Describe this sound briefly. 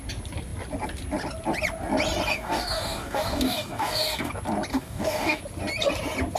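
Pigs calling: many short, high squeaks with some lower grunts.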